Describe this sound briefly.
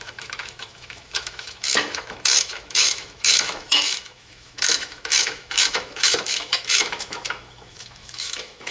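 Ratchet wrench clicking in four quick runs as the bolts on a lawnmower's differential casing are tightened down.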